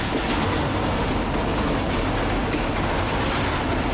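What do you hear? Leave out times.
Passenger train running at speed, heard from an open coach doorway: a steady rumble of the wheels on the rails, with scattered clicks.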